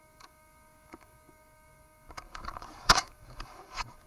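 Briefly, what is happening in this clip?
Handheld camera being handled.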